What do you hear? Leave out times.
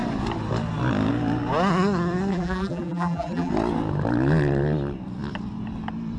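Motocross dirt bikes riding past one after another, their engines revving up and down through the gears.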